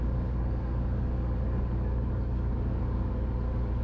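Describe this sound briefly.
Engine drone and road noise of a 2000 Ford F350's 7.3L turbo diesel cruising at highway speed, heard from inside the cab.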